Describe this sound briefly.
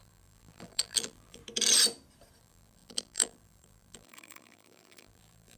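Workshop tool sounds. First come scattered sharp metallic clanks and scrapes of a steel ring spanner on the stuck freewheel clamped in a vise.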